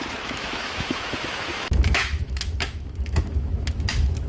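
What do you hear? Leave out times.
Heavy downpour hissing steadily on the surface of a pond.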